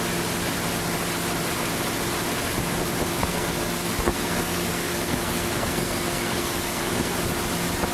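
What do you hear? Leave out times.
Tow boat's engine running steadily at speed, a constant hum, under wind buffeting the microphone and the rushing hiss of water from the wake.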